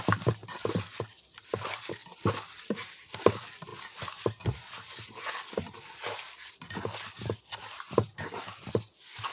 Kneading dough in metal pot
Performed foley recording of a person kneading or mashing corn dough in a metal pot.
Sennheiser 416 into Neve Portico, Reaper.
masa, maiz, amasando, table, pot, metal, olla, foley, hands, recording, knead, kneading, dough